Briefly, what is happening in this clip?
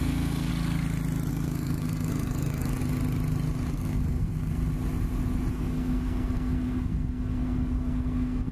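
Heavy diesel machinery running steadily.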